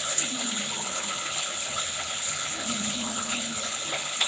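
Onions, green peppers and tomatoes frying in a stew pot, a steady low sizzle, with a single click near the end.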